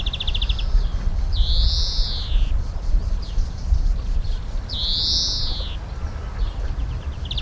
Paxi, Greece - Dawn above Lakkos Beach, Paxos, Greece
Recording from villa above Lakkos Beach on Paxos Island, Greece. Made on 22nd June 2016 possibly around 6am in the morning. Bird sounds include Green Finch and other unidentified birds.